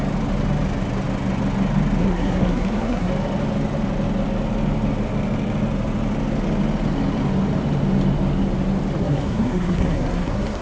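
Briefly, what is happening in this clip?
Class 156 diesel multiple unit's underfloor Cummins diesel engine running, heard inside the carriage as a steady low hum.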